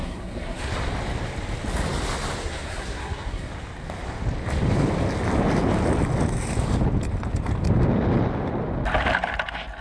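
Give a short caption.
Mountain bike descending a dirt trail, recorded by a camera on the rider.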